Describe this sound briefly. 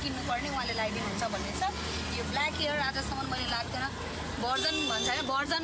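Steady low rumble of the vehicle being ridden in, heard from inside the passenger cabin under continuous talking.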